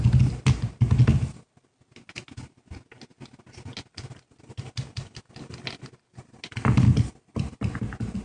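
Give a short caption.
Fingertips tapping and swiping on a Samsung Galaxy S3's touchscreen in small irregular clicks, with three louder spells of knocking and rubbing as the phone is gripped and moved on the table.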